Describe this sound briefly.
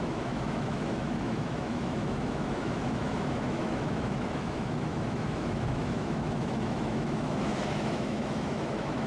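Heavy surf of a typhoon-stirred sea breaking on rocks: a steady rush of white water.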